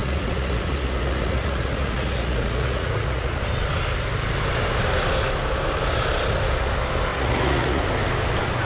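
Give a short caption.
Riding a scooter through town traffic: the scooter's engine running and passing vehicles, under a steady low rumble of wind on the microphone.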